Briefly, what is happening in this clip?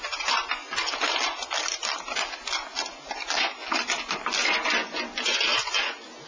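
Tin snips cutting through a thin aluminum beer can: a fast, irregular run of sharp snips and clicks with the crinkling of the thin metal as the can is sliced open and its bottom cut away.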